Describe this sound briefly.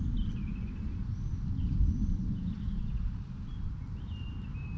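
A low, uneven rumble of wind on the microphone.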